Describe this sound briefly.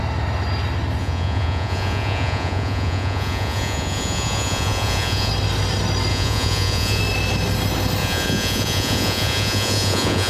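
GM/EMD GT22CW diesel locomotive running slowly with a steady low engine rumble that grows louder as it approaches and passes.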